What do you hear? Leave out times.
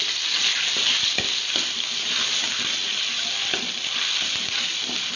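Ready-made red spice paste sizzling in hot oil in a wok while a metal spatula stirs and scrapes it around the pan, with a few light knocks of the spatula against the wok.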